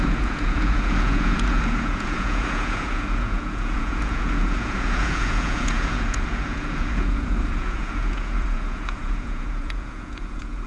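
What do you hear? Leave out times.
Adventure motorcycle on a gravel levee track: engine running with wind and tyre noise and scattered ticks of gravel.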